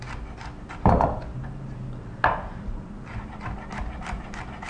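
Knife chopping garlic on a wooden cutting board: a run of quick light taps, with two louder knocks, one about a second in and one about two and a half seconds in.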